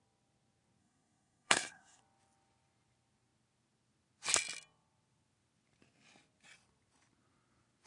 Sound effects > Other mechanisms, engines, machines
Glock17 Magazine
Insertion and removal of a Glock 17's magazine from its magazine well. GLOCK 17 MAGAZINE
Firearm, Pistol